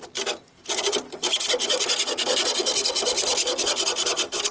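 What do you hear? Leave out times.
Hacksaw cutting through the rusty steel frame of a Citroën 2CV, played sped up, so the rasping strokes come fast.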